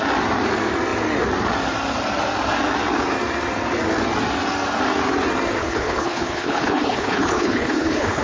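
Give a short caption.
Homelite 14-inch 9-amp electric chainsaw cutting through a fallen locust limb.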